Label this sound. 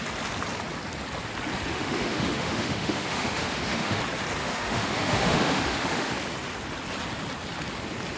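ocean waves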